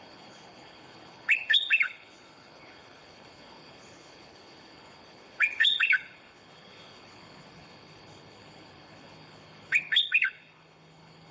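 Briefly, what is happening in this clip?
Bulbul (merbah) calling.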